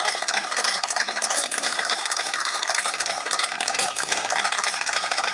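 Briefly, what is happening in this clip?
Model vertical Domestic gas engine running steadily on propane, a fast continuous mechanical clatter.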